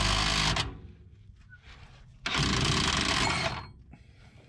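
Handheld power tool running in two bursts of about a second each, some two seconds apart, working bolts under the truck.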